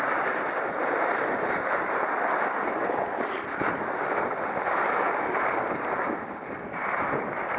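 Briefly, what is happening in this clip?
Steady rush of wind over the microphone of a camera worn by a downhill skier, mixed with skis scraping over groomed snow.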